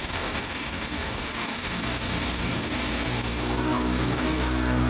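An engine running steadily, its low hum coming up and growing louder from about three seconds in, over a background hiss.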